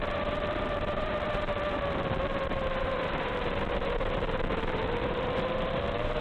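The brushless motors of a small 4S FPV racing quadcopter whine steadily in flight over a rough hiss. The pitch of the whine sags a little about four and a half seconds in and climbs again near the end as the throttle changes.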